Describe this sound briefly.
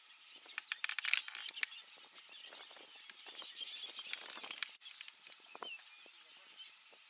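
Bush ambience: scattered crackles and snaps.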